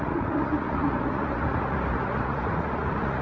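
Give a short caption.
Subway train pulling into a station platform and standing there: a steady rumble and hiss with a low hum.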